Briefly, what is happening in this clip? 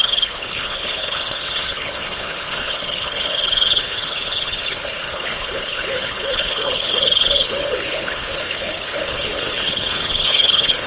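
Night chorus of insects.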